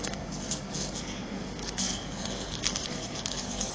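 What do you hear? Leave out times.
A sheet of origami paper being folded and creased by hand, giving irregular crinkles and rustles.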